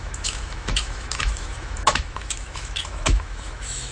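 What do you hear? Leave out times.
Close-up eating sounds: chewing mouthfuls of raw spinach salad and pan-fried pork meatball patties, with many short, irregular wet clicks and smacks.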